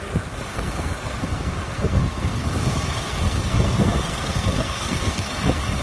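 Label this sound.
train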